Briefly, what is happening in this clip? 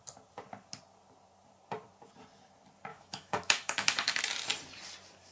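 Hard plastic K'nex pieces clicking and clattering as they are handled and fitted together.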